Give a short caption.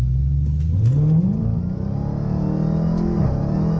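Supercharged 6.2-litre Hemi V8 of a 2016 Dodge Challenger Hellcat heard from inside the cabin.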